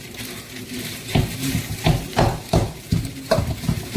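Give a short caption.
Metal spatula scraping and knocking against a steel wok as fried rice is stir-fried, over a steady sizzle of frying.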